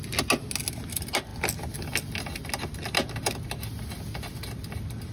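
Metal clicks and clinks of Phillips head bolts being handled and set into the holes of a washing machine's shift actuator mount: three sharp clinks in the first half, lighter ticks between them, over a steady low hum.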